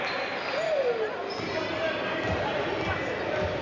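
Live basketball game sound in a sports hall: a ball bouncing several times on the court in the second half, thin shoe squeaks, and players' and spectators' voices echoing in the hall.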